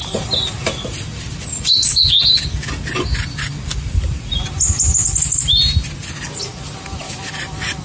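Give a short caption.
A few bird chirps over quiet.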